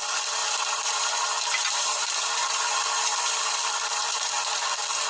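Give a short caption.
Fish steaks frying in hot oil in a nonstick pan: a steady sizzle with scattered crackles and pops.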